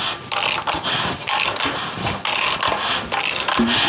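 Valvetrain of a VW air-cooled 40 hp engine clicking and ticking irregularly as the engine is turned over by hand, its solid-shaft rocker arms pushing the valves open against their springs and letting them close.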